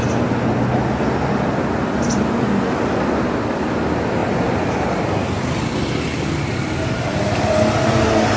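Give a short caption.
Road traffic of cars and motorbikes, a steady run of engine hum and tyre noise.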